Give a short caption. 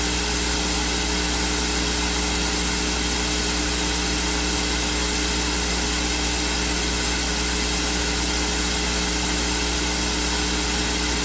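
Steady loud hiss with a constant electrical hum underneath, unchanging throughout and with no voice coming through: an audio signal fault in the microphone feed, masking the spoken reading.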